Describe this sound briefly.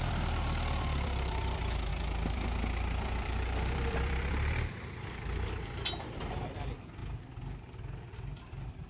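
Mahindra 475 DI XP Plus tractor's four-cylinder diesel engine running while it tows a trailed thresher, a steady low drone.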